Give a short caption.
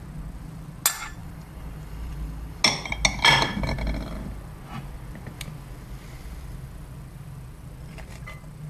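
Ceramic bowls clinking against the rim of a large salad bowl as chopped vegetables are tipped in: scattered sharp clinks, some single and some in quick clusters, with quiet gaps between.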